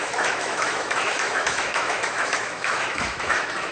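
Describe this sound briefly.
A group of people applauding.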